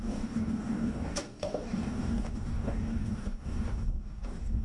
ostrava, lunapark III, day after